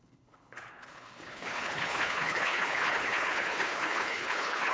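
Audience applauding: after a brief hush the clapping starts about a second in and quickly swells into steady, full applause.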